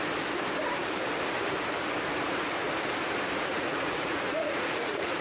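Heavy rain falling steadily, with runoff pouring off the edge of a corrugated metal roof onto the wet ground.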